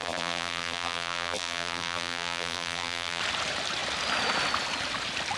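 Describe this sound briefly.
Thousands of baby magur catfish crowding the shallow pond edge, churning the surface in a steady fizzing splash, with a louder splash now and then.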